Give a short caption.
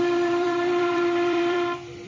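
Stone CNC router's spindle running with a steady high whine and overtones.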